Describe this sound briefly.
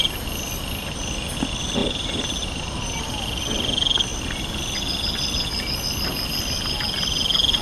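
Wild boar sow and piglets feeding: scattered short clicks and rustles.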